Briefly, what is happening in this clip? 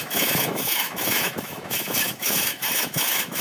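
A lathe gouge cutting a spinning wood blank on a wood lathe: a loud scraping of steel on wood, broken by many short irregular gaps as the tool bites and shavings fly off.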